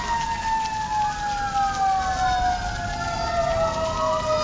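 Fire truck sirens wailing over heavy rain. Several siren tones glide and cross each other, and the loudest one falls slowly in pitch.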